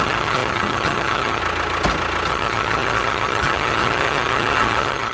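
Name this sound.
motor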